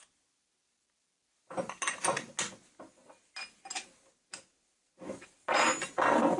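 Light metal clicks and clinks of a steel open-end wrench, nut and washer being handled while a bolt is tightened through a belt-grinder wheel, with two louder knocks near the end as the wrench meets the wooden workbench.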